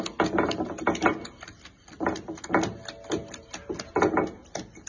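Puppy lapping water from a bowl: quick wet slurping laps, about four a second, in runs with two short pauses.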